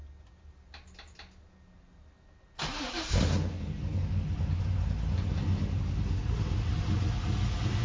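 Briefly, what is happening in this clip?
A 1998 F-body's LS1 V8, freshly fitted with an LS6 intake manifold, being started.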